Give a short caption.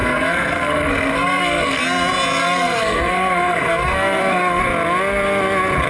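Racing boat's outboard motor running at speed, its pitch rising and falling over and over.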